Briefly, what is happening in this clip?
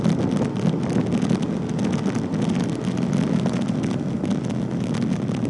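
Steady wind rushing and buffeting over the microphone of a camera moving at speed on a road, over a continuous low rumble of road and vehicle noise.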